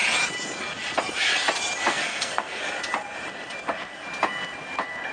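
Steam locomotive 7828 Odney Manor, a GWR Manor-class 4-6-0, rolling slowly past close by: a run of sharp metallic clicks from the wheels on the rails, roughly two a second, over a steady hiss.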